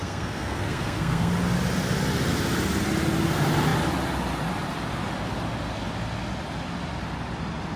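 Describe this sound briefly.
Road traffic on a rain-wet city street: a steady hiss of tyres and engines, with vehicles swelling louder as they pass.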